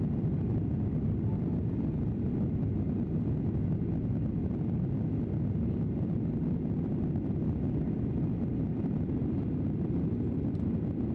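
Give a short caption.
Steady, loud cabin rumble of a Boeing 737-800 in its climb after takeoff: the CFM56-7B engines and airflow heard from a window seat over the wing, low and even throughout.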